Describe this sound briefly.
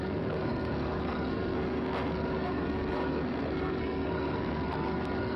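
Steady engine and airflow noise inside an aircraft cabin during the climb after take-off, loud and unchanging, with a constant hum.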